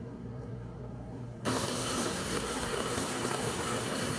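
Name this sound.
cream dispenser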